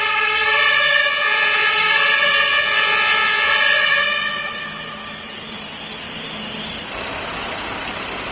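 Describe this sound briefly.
German fire engine two-tone siren (Martinshorn) sounding, switching back and forth between two pitches.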